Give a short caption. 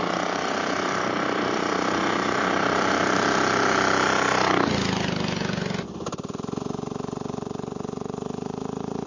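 Small diesel engine of a homebuilt go-kart running under load and winding out.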